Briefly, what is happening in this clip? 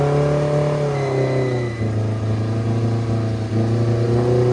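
An off-road 4x4's engine running under load, its revs rising and falling.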